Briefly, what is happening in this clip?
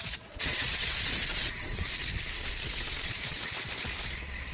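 Hand sanding of body filler on a car's rear quarter panel with a foam sanding block: a scratchy rasp of quick back-and-forth strokes, broken by two short pauses.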